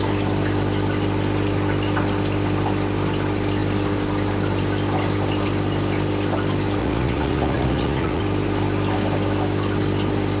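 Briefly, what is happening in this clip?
Reef aquarium's water circulation: a steady trickle of flowing water with small bubbling ticks, over a constant low hum from the tank's pumps.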